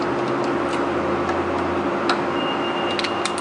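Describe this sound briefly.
Scattered light clicks and taps of metal fittings and hand tools as an A/C suction hose is fitted back in an engine bay, over a steady background hum.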